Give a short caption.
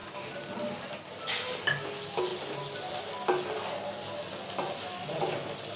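Vegetables sizzling gently in a non-stick kadai over a low flame while a spatula stirs them, with scrapes and knocks of the spatula against the pan.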